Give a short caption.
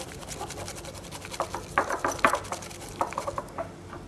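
Bamboo matcha whisk (chasen) beating matcha back and forth in a ceramic bowl, whipping it to a froth. It comes in bursts of rapid scratchy swishing and tapping against the bowl, with quieter spells in between.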